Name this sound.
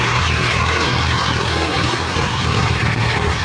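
tractor engine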